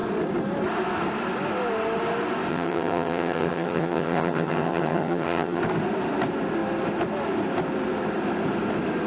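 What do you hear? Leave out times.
Car engine and road noise heard from inside the car, the engine's pitch rising and falling again and again as it drives.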